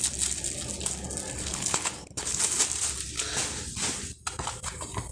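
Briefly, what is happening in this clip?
Plastic shrink wrap crinkling and crackling as it is stripped off a book and crumpled in the hands.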